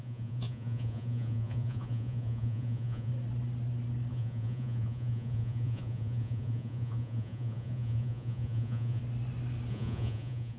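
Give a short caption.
A steady low machine hum runs throughout. Over it, a knife gives scattered light clicks and taps on a plastic cutting board while fish fillets are skinned and trimmed.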